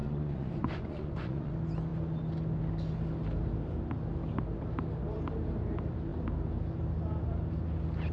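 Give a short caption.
Tennis court sound between points: a steady low hum throughout.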